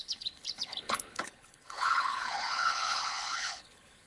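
A small bird chirping in quick repeated high notes, with two sharp clicks about a second in. Then comes a steady rasping noise lasting nearly two seconds, which stops abruptly.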